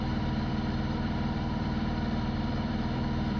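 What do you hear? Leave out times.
Corvair air-cooled flat-six engine and propeller of a homebuilt Pietenpol Air Camper running steadily in cruise flight, a constant loud drone.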